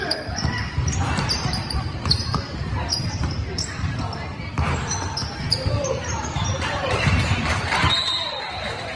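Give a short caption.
Basketball bouncing on a hardwood gym floor during play, with sneakers squeaking in short high chirps and players' voices calling out, echoing in the large hall.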